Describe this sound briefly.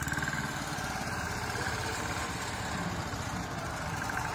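Two-wheel walking tractors pulling trailers pass one after another, their small single-cylinder engines chugging with a rapid knock, swelling louder as each one goes by. Crowd voices murmur underneath.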